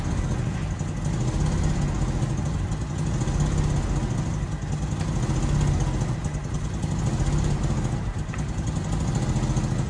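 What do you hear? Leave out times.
1962 Mercedes-Benz 300SE's fuel-injected straight-six starting from cold.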